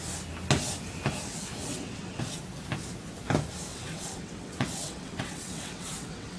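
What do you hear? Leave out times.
Chalk scratching and tapping on a chalkboard as figures are written.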